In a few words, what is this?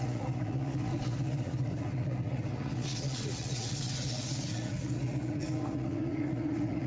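fire engine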